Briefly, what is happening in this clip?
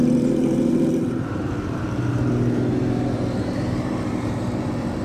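A race car engine idling loudly close by, from the Porsche 911 GT3 Cup in the pit garage.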